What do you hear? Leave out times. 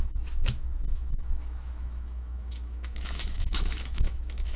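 Trading cards being handled and flipped through close to the microphone: repeated rustles and card clicks, over a steady low hum.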